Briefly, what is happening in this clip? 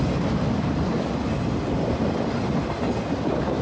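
Loaded flatcars of a freight train rolling past close by: a steady rumble and clatter of steel wheels on the rails.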